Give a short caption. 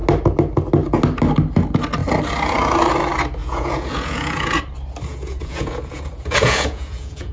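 Hands opening a taped cardboard delivery box: packing tape crackling in a quick run of clicks as it is peeled off, and cardboard rubbing and scraping as the flaps are pulled open.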